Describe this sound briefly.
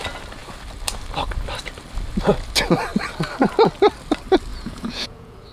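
Wood campfire crackling with scattered sharp pops over a soft hiss.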